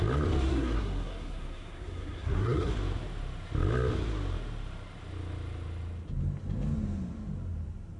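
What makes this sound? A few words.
car engine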